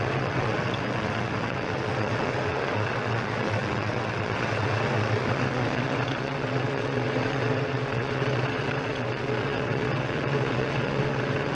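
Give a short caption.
Yuneec Typhoon G quadcopter's motors and propellers running steadily in flight, a constant multi-tone hum over a hiss.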